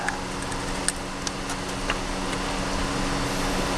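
An engine running steadily, a constant low hum of the kind a motor vehicle makes while idling, with a few faint clicks over it.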